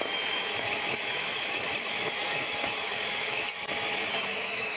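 Electric hand mixer running steadily, its twin wire beaters whisking a thick mulberry ice cream mix in a plastic bowl. Near the end it is switched off and its whine falls in pitch as the motor winds down.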